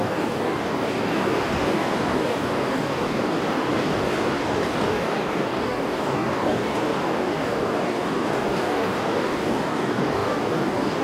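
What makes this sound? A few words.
surf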